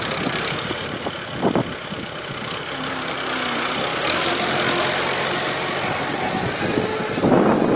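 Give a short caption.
Fiat 640 tractor's four-cylinder diesel engine running under load as it pulls a tine cultivator through the soil.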